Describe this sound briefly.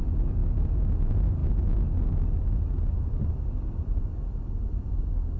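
Loud, steady low rumble of road and engine noise heard inside a moving car on a wet road.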